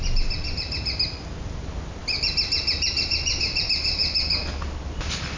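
A bird calling faintly in two rapid trills, each a quick run of repeated notes. The first lasts about a second and a half, and the second, starting about two seconds in, lasts about two and a half seconds.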